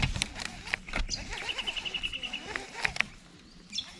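Baitcasting rod and reel being handled and wound, giving a string of clicks and knocks, with a quick run of about ten high ticks a second near the middle. Birds chirp in the background near the end.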